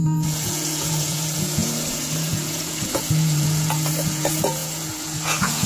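Mushrooms, carrots and tomato sauce frying in a hot pan and being stirred with a spatula: a steady sizzle that starts suddenly under half a second in, with a few sharp clicks of the spatula against the pan in the middle.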